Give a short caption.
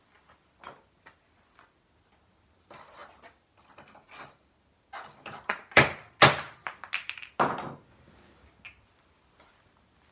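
A glued test joint, a wood edge glued onto melamine-faced board, being forced apart on a workbench: handling clatter.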